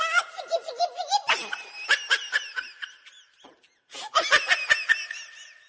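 High-pitched laughter in quick, pulsing bursts, giggling and belly laughs, with a short break about three and a half seconds in.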